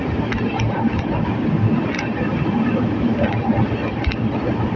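Passenger train running on the line: a steady rumble of wheels on the rails, with a few scattered sharp clicks.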